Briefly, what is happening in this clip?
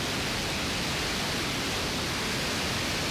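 Steady, loud rush of airflow over a wing-mounted camera on a light airplane in flight, with no engine or propeller tone standing out.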